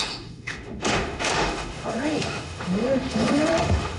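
Hotel room door's latch and handle clicking, then two loud clunks about a second and one and a half seconds in as the door is pushed open. A woman's voice follows, drawn-out and gliding in pitch.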